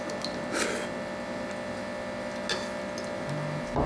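A person slurping a mouthful of noodles, then chewing quietly over a steady electrical hum, with a short dull thump near the end.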